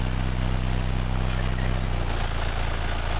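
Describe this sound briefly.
Car audio subwoofers playing loud, sustained deep bass notes, the low tones shifting a couple of times, heard from just outside the vehicle.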